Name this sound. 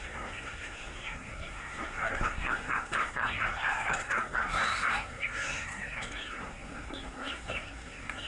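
chicks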